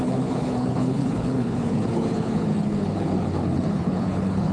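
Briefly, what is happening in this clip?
Vehicle engine running steadily while under way, its pitch drifting gently up and down.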